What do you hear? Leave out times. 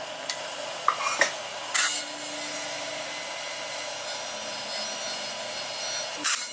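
Small water-cooled TIG torch welding a stainless steel exhaust pipe: a steady hiss from the arc, broken by a few sharp clicks and knocks.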